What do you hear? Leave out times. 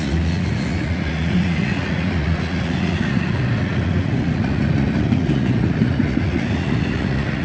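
Double-stack intermodal well cars of a CSX freight train rolling past at close range: a steady rumble of steel wheels on rail.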